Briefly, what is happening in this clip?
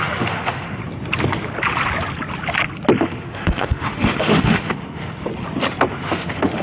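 Water splashing and irregular knocks and clatter as a fishing net is paid out over the side of a small boat into the sea, with wind on the microphone.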